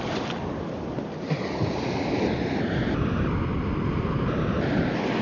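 Surf washing and breaking in shallow water, a steady rushing with no pause.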